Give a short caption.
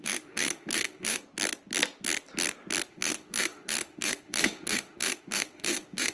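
BOA lacing dial on a snowboard boot being turned by hand.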